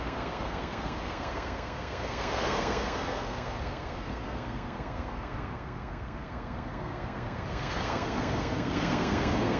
上楓港, 縱貫公路 Fangshan Township - Early morning at the seaside
On the coast, Sound of the waves, Traffic sound, Early morning at the seaside
Zoom H2n MS+XY